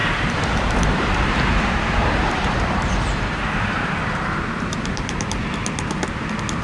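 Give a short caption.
Downy woodpecker pecking at a wire-caged suet feeder close to the microphone.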